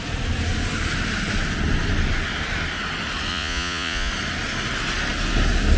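A vehicle passing on a wet road, its tyres hissing through the water as it swells over several seconds, with a low rumble near the end, over rain falling on an umbrella.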